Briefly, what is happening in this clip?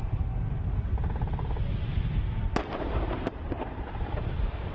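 Live-fire range: rumbling explosions and gunfire.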